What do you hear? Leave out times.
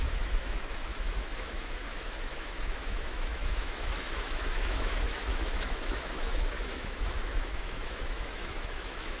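Steady rushing noise with a deep rumble beneath it and a few faint crackles, part of an electroacoustic soundtrack.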